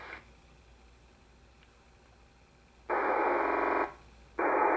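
Icom IC-R8500 communications receiver in FM mode, squelched and nearly quiet for a few seconds, then breaking open on two short bursts of harsh, buzzy digital-signal noise: one about a second long, and a second starting about a second later.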